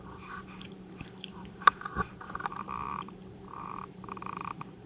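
Raccoon chewing and eating food off a plate, in faint bursts, with a sharp click of the plate just before two seconds in.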